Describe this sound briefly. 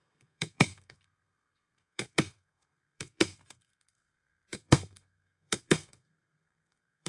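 Mallet striking a leatherworking tool such as a stitching chisel or punch through leather.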